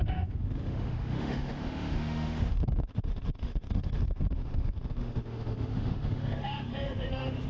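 Gravely Atlas side-by-side utility vehicle's engine running steadily as it drives along, with buffeting noise in the middle stretch.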